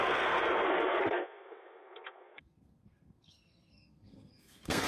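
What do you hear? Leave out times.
Two loud cracks of thunder from lightning striking very close.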